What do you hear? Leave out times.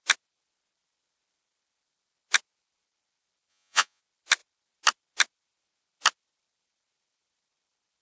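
Computer mouse clicks, single and now and then doubled, sharp and irregularly spaced, with dead silence between them.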